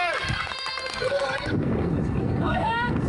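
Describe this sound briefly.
Several high-pitched voices shouting and cheering at once around a shot on goal in a youth football match.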